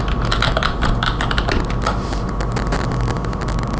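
Computer keyboard typing: a quick run of keystrokes for about two seconds, entering a password, then only a few scattered clicks.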